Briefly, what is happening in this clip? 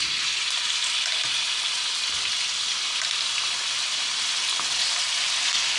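Cubes of raw meat sizzling in a hot frying pan.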